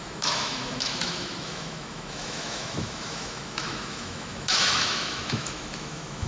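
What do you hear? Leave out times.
Bamboo shinai striking in a kendo bout: a handful of sharp cracks with short ringing tails.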